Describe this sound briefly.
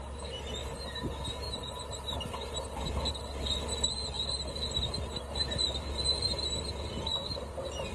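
Crawler bulldozer pushing a load of dirt and rock: the diesel engine runs under load while the steel tracks squeal and clank.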